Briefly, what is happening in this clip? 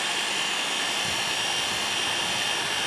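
Oster A5 electric dog clippers running with a steady motor buzz and high whine as they clip a dog's coat.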